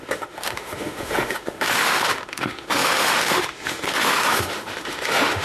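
Crumpled newspaper packing crinkling and rustling in several bursts as a hand digs it out of a cardboard box.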